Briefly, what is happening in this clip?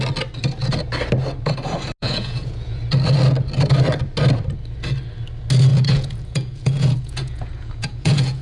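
Metal spoon scraping and scooping into thick, powdery freezer frost in quick repeated strokes, with the crunch of the frost breaking, over a steady low hum.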